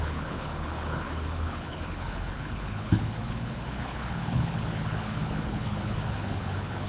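Motor vehicle engine running with a steady low hum, its pitch shifting slightly partway through, with two short knocks a second and a half apart.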